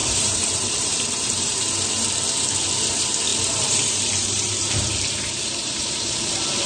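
Steady hiss of water running in household plumbing.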